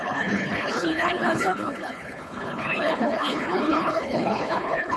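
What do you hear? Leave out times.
A voice talking close by over the chatter of other people.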